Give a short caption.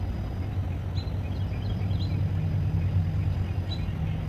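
Gusty wind rushing over the microphone.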